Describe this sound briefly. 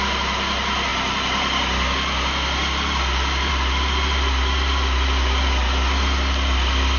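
Triumph Tiger 1050's three-cylinder engine idling steadily.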